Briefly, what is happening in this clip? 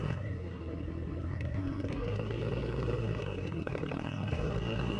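A motor vehicle engine running and revving, its pitch rising and falling again and again.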